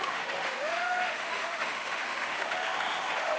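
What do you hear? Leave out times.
Studio audience applauding steadily, with scattered cheers and whoops from the crowd over the clapping.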